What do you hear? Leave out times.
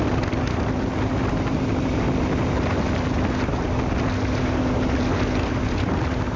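Aprilia Tuono 1000R's V-twin engine running at a steady cruising speed.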